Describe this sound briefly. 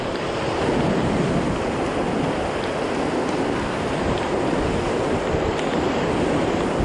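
Whitewater rapids rushing and splashing around an inflatable kayak as it runs through breaking waves, a steady churning roar of water with spray hitting the boat.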